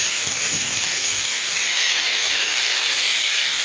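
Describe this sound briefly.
Steady heavy rain, a dense, even hiss.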